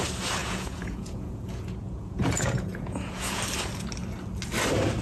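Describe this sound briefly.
Hand tools working on bolts as they are tightened: a few scattered metal clicks and knocks.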